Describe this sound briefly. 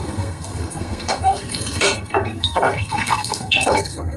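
A metal slotted spoon scraping and clinking against a kadai as it scoops fried soya-cabbage chops out of hot oil, over a low sizzle of frying oil.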